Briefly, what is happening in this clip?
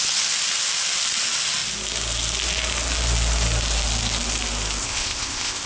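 Pork fillet pieces sizzling steadily on a hot fire plate as more are laid on with tongs.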